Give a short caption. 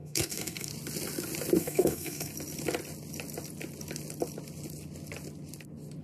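Hands crushing and crumbling blocks of reformed gym chalk into loose powder, a dry crackly crunching.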